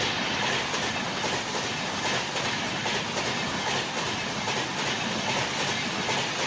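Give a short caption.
Container freight train hauled by twin WCAM-3 electric locomotives passing close at speed: a loud, steady rumble of wheels on rail with a dense clatter over the rail joints.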